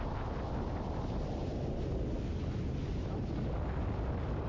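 Speedboat running at speed across open water: a steady rush of engine and water noise with heavy wind buffeting the microphone.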